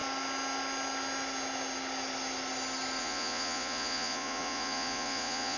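Dremel rotary tool with a cut-off wheel running at a steady whine while grinding into a key, with a higher grinding hiss from about half a second in as the wheel cuts the metal. The cut is being widened so the lock pin will sit lower.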